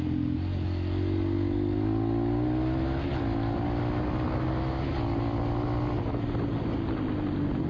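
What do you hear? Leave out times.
Dirt bike engine running under way, heard from on board the bike. Its pitch rises and falls several times as the throttle is opened and closed.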